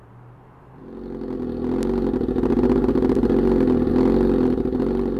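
Suzuki GSX-R1000's 999 cc inline-four engine running loud and steady through its aftermarket Voodoo exhaust tip. It comes in about a second in and eases off at the very end.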